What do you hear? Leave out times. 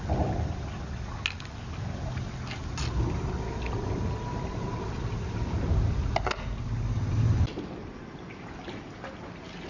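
Wet handling of opened freshwater mussel shells on stones, with a few sharp clicks of shell.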